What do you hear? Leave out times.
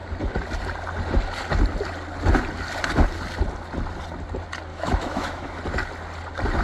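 Fast river water rushing through rapids and slapping and splashing against the hull of an inflatable kayak, with many short splashes over a steady low rumble.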